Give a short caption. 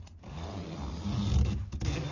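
Handling noise of a camera being moved about inside a tent.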